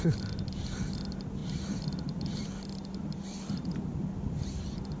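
Daiwa spinning reel being cranked to retrieve a metal spinner lure, a soft steady whir with faint rapid ticking. A short, loud sound sweeps down in pitch just after the start.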